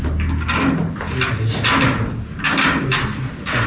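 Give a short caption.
Irregular clicks and knocks of snooker balls and cues in a snooker hall.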